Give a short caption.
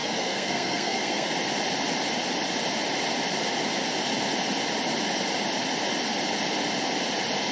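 Fast river water rushing over and between boulders in white-water riffles: a steady, unbroken rush.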